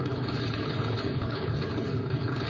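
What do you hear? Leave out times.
Small speedboat's engine running steadily under way, mixed with a constant rush of wind and water.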